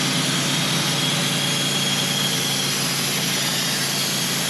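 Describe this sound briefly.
Portable band sawmill cutting a large log: its gas engine runs steadily under load while the band blade saws through the wood.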